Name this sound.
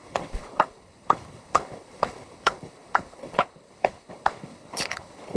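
hand clap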